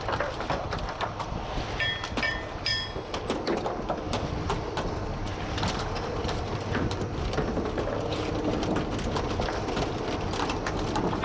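Oysters being culled by hand on a wooden culling board: shells clattering and knocking against each other and the board in many sharp clicks, over the low, steady running of the workboat's engine. A short run of high beeping tones sounds about two seconds in.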